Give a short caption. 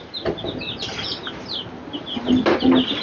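Baby chicks peeping: many short, high cheeps throughout, broken by several loud rustles and knocks.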